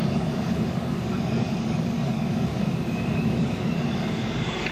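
Jet airliner cabin noise during the landing roll on the runway: a loud, steady rumble of the engines and the rolling aircraft, with a faint high engine whine above it.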